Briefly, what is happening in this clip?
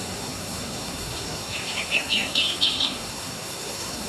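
Countryside birdsong: scattered chirps and short rapid trills from several small birds over a faint steady outdoor background.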